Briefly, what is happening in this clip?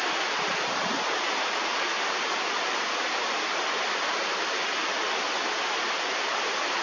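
Steady rushing of a mountain creek flowing over rocks.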